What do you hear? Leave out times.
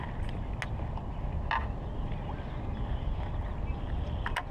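Baitcasting rod and reel being handled: a handful of sharp clicks and knocks over a low, steady outdoor background.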